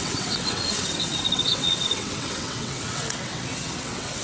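Bush ambience: a steady high insect hiss, with a bird's short high chirps in the first two seconds, over the swish of footsteps through long grass. A single sharp click a little over three seconds in.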